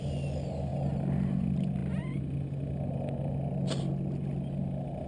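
A steady low engine drone that fades away near the end, over a low wash of water and wind noise, with one sharp click about three and a half seconds in.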